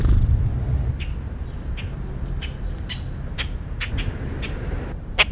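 House sparrows chirping out of view: about nine short, sharp chirps at irregular intervals, the loudest near the end, over a steady low rumble.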